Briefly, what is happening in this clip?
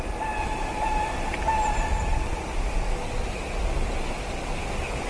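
Swans calling in flight: repeated honking calls, often overlapping, over a steady low rumble.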